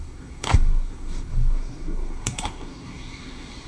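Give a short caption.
Scattered, irregular clicks of a computer mouse and keyboard, about six in all, some with a dull low thump.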